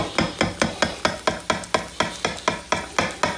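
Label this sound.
knife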